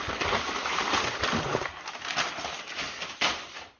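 Cardboard shipping box being opened by hand: a continuous rustling and scraping of the flaps and packing inside, with a few sharper crackles.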